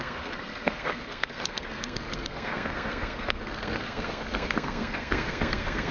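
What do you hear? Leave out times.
Mountain bike riding down a rocky dirt trail: tyres crunching over rock and gravel.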